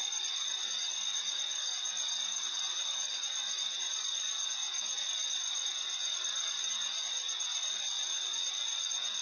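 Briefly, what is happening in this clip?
Crickets trilling in a steady, high-pitched chorus with a fast, even pulse.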